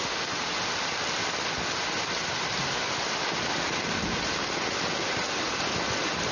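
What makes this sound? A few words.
rain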